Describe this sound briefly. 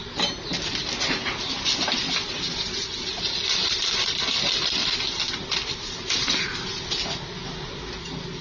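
Hand food-preparation sounds: scattered light taps, clicks and scrapes of a knife and spoon against dishes as ingredients are handled and salt is sprinkled over fish in a plastic bowl.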